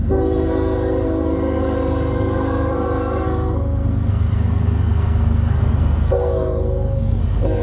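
Canadian National freight train's diesel locomotives sounding their multi-note air horn as they approach and pass close by: a long blast of about three and a half seconds, a short blast a couple of seconds later, then another blast starting near the end. Under the horn, a steady low rumble of the engines and wheels on the rails.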